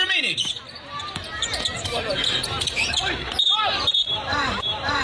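Basketball game sounds: a ball bouncing on the court amid shouting voices of players and spectators.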